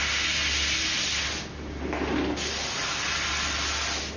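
Gravity-feed airbrush hissing as it sprays paint onto a helmet. It sprays in two bursts: the air cuts off about one and a half seconds in and starts again a moment later.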